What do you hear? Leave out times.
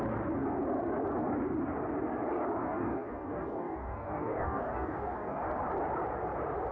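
Jet noise from an F/A-18C Hornet's twin turbofan engines in flight.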